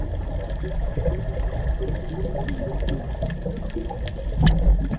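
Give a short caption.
Underwater camera audio of a scuba diver breathing through a regulator: a steady low rumble of water and bubbles.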